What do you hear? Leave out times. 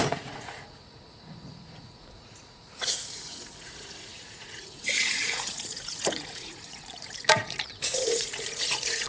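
Water pouring and splashing in several spells.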